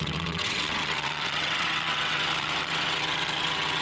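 24 hp Briggs & Stratton engine on a Gravely commercial zero-turn mower, just started after an engine swap, running unevenly for about a second before settling into a steady run.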